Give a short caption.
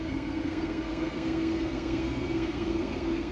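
MPP Solar off-grid inverter running with a steady hum.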